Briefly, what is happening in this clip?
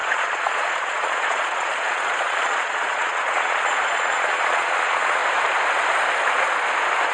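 Mountain stream water rushing over rocks in a shallow riffle: a steady, unbroken wash.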